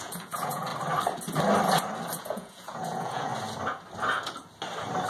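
Two dogs growling in play while they tug a plush toy between them: a string of about six growls, each half a second to a second long.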